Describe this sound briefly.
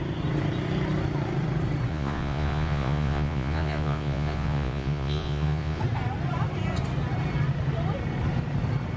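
Steady hum of busy street traffic, mostly motorbikes.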